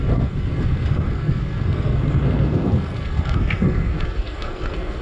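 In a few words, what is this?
wind noise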